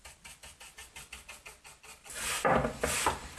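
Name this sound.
wood rubbing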